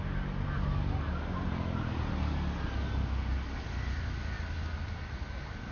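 Road traffic: a motor vehicle's engine passes, loudest in the first three seconds and then fading, over a steady wash of outdoor noise.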